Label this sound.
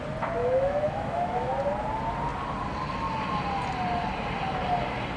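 siren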